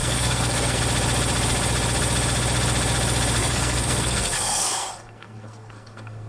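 Land Rover Defender's newly converted V8 engine running steadily on its first start, with an exhaust leak the owner says he needs to look at; the engine stops about four and a half seconds in, leaving a faint low hum.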